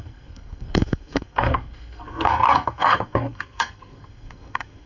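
Kel-Tec PF9 pistol with a mounted light being seated into and pulled out of a Kydex inside-the-waistband holster: a run of sharp, hard-plastic clicks and scrapes as the Kydex grips the gun, dying away after about four seconds.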